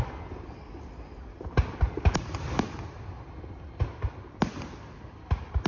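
Aerial firework shells bursting overhead in a display: about a dozen sharp bangs at uneven intervals, some in quick pairs, each with a short echoing tail.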